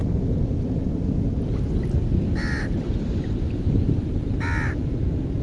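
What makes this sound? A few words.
bird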